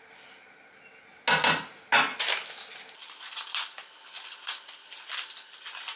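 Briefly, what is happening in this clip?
Chef's knife cutting a tomato on an end-grain wooden cutting board: a quick run of strokes.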